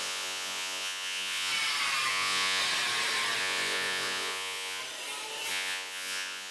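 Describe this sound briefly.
Angle grinder cutting through old truck-body sheet steel. Its high whine sags and climbs again as the disc loads up in the cut, with a few short breaks between cuts.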